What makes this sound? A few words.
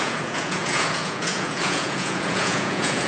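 car engine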